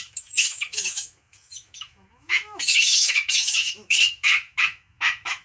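Young macaques screaming in a string of harsh, high-pitched shrieks, some in quick pulsing runs, with a few short squeals that rise and fall in pitch, while the two monkeys scuffle.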